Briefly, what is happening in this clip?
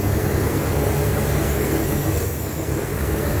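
Paint booth ventilation fans running: a steady loud rush of air with a constant low hum underneath.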